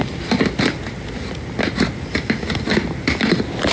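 Plastic detergent bottles being handled and shifted by hand: scattered light clicks, taps and knocks of plastic. The sounds are sparse for about the first second and come more often in the second half.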